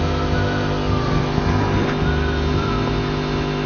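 Steady low electrical hum with a faint hiss underneath, the recording's background noise.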